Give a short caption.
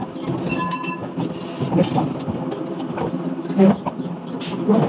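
Hydraulic forging press at work on a hot steel ring: a steady machine hum with irregular metal clanks and knocks throughout.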